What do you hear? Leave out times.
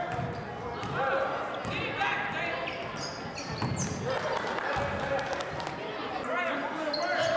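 Basketball dribbled and bounced on a hardwood gym floor, under steady overlapping chatter from spectators and players in a gymnasium.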